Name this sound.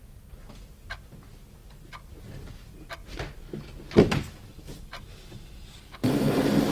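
box sliding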